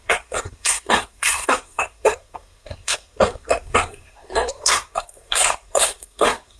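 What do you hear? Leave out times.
Close-miked mouth sounds of a person eating fried chicken.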